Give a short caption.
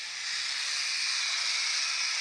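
Loud, steady hiss of steam pouring off a modified off-road 4x4 as it churns in deep mud.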